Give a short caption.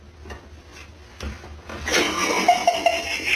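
Shaggy fabric bath mat dragged in pulls across a wooden floor and in under a door by a cat on the other side.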